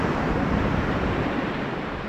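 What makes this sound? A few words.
sea waves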